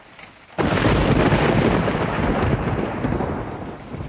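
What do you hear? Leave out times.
Steady rain pattering.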